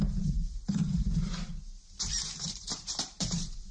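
A metal saucepan scraped and slid across a wooden table close to the microphone, a rough low rumble lasting about two seconds with a short break, then rustling and small clicks, and another short scrape near the end.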